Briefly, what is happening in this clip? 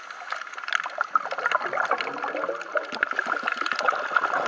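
Underwater sound picked up by a camera in a housing: scuba divers breathing through their regulators.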